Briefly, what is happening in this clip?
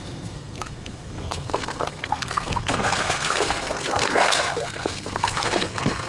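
A hooked bass thrashing and splashing at the water's surface beside a kayak, as irregular splashes and dribbling water with scattered sharp clicks.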